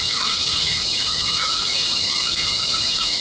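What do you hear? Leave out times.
Hamburger patties frying: a steady sizzling hiss.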